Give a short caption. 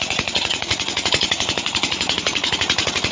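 A Petter-type diesel engine driving a tube-well pump, running steadily with a fast, even knock, over the rush of water gushing from the outlet pipe into the tank.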